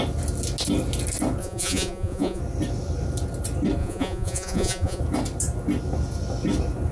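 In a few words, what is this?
cutting board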